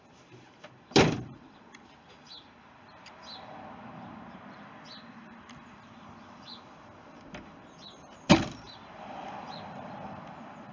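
Two loud slams about seven seconds apart, the first about a second in: the rear door of a Truckman hardtop canopy and the tailgate of a Nissan Navara pickup being shut. Faint bird chirps are heard between them.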